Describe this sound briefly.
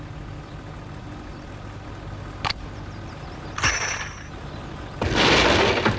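Metal fire-hose couplings clicking and clinking as hose lengths are joined and fitted to a fire engine's pump.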